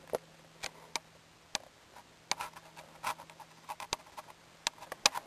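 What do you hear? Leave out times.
Irregular sharp clicks and clinks, some with a short ring, from the glass shades and brass fittings of a ceiling fan's light kit being handled up close.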